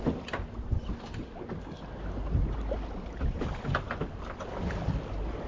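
Wind buffeting the microphone over open water, with water lapping against a boat hull and a few short knocks and taps.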